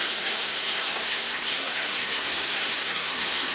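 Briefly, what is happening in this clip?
Water running steadily from a bathtub tap as the tub fills.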